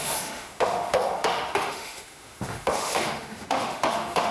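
Chalk writing on a blackboard: about a dozen sharp taps of the chalk striking the board, sometimes two or three in a second, with fainter scraping between them.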